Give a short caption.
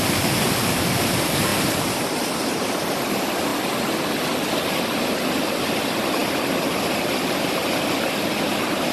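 Mountain stream water rushing over a rock shelf and churning into white foam against a large boulder.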